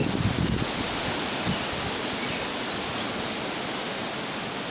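A low rumble stops abruptly within the first second, leaving a steady outdoor hiss with a couple of faint bird chirps.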